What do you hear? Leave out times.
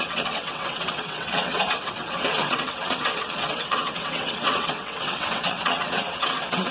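A LEGO Technic great ball contraption loop running: motor-driven plastic gears, conveyor belts and stepper lifters clatter while plastic balls roll and knock through the modules, making a dense, continuous rattle of small clicks.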